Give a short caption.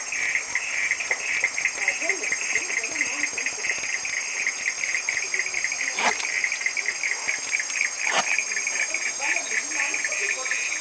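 Insects chirping, cricket-like: a fast, even pulsed trill that carries on without a break.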